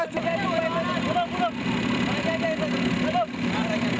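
Motorcycle and vehicle engines running steadily at low speed in a convoy, with people's voices calling out over them.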